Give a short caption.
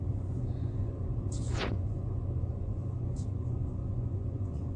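Steady low background hum.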